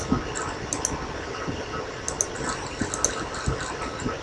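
Computer mouse button clicking: a series of faint, sharp clicks, several in quick pairs, as items are picked from drop-down lists.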